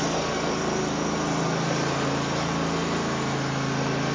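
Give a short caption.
27 hp Kohler Command Pro V-twin engine of a Snapper Pro S200XT zero-turn mower running steadily as the mower drives.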